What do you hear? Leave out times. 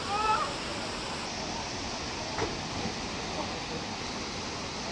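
Steady rush of a waterfall pouring over rocks into a pool.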